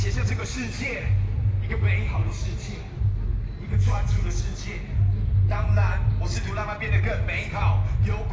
Xinpu Station, New Taipei City - Street dance competitions
New Taipei City, Taiwan